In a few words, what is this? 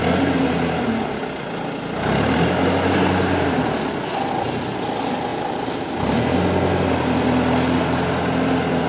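forklift engine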